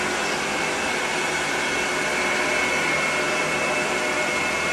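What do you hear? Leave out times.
Robot vacuum cleaner running: a steady motor whir with a faint thin whine over it.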